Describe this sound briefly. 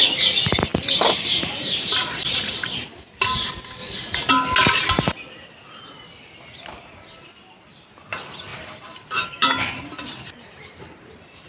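Steel ladle clinking and knocking against steel pots and serving bowls as chicken broth and curry are ladled out.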